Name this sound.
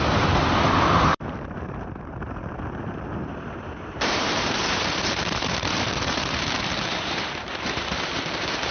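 vehicle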